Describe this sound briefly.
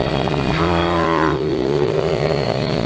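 Single-cylinder four-stroke pit bike engine heard from onboard while ridden around a track, its revs climbing and falling again and again, with short breaks at gear changes and longer falls in pitch when slowing for corners.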